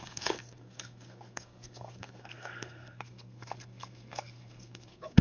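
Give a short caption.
Foil wrapper of an Upper Deck hockey card pack being torn and crinkled open.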